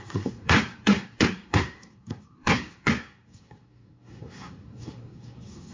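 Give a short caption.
Batter being scraped out of a steel mixing bowl into a metal springform cake pan, with light scraping clicks.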